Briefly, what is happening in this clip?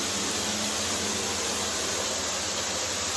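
Carpet-cleaning extraction wand spraying and sucking water through the carpet pile, with a steady hiss of spray and suction over a low hum.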